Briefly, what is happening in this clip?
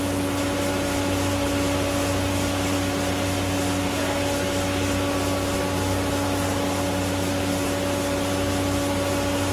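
Steady rushing hiss over a low, even motor hum: a Jet aerator running and injecting air into wastewater.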